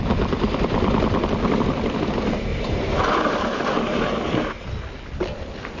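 Mountain bike rattling and clattering over rough, bumpy trail: a dense run of knocks and chatter from the bike and tyres. It turns quieter and smoother about four and a half seconds in, with a couple of single knocks near the end.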